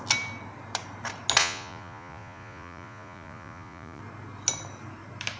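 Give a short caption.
Hard plastic toy pieces being lifted off and set down on a kitchen scale's glass platform: a scattered series of sharp clicks and clinks, with a low steady hum underneath.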